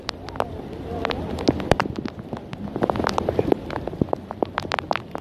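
Heavy rain: a steady hiss with many irregular sharp taps of individual drops striking.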